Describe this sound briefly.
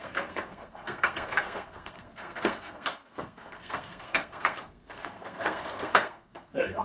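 Clear plastic blister tray and cardboard action-figure box being handled, rustling and crinkling in irregular bursts as the tray is slid out and set down.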